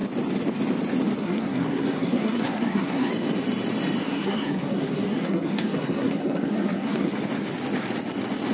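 Motorcycle engine running steadily under way, heard from the rider's seat, with road noise.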